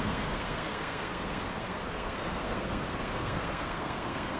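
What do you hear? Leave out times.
Water rushing and a rider sliding down an enclosed fibreglass tube water slide, with a low rumble.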